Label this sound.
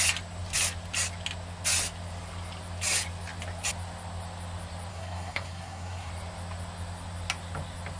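spray can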